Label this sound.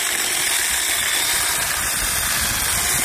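chainsaw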